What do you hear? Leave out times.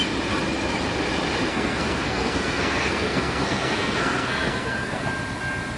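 A 421 class diesel-electric locomotive passing at speed.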